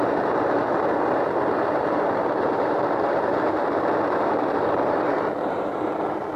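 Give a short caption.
Gas blowtorch flame running steadily as it heats an aluminium housing to flow solder into a bushing's threads.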